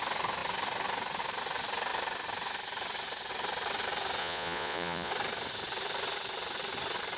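Steam traction engine working under heavy load pulling a plough, its exhaust chuffing in fast, steady beats.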